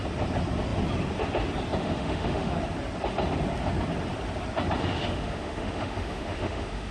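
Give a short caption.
Nankai 1000-series electric train running along the track.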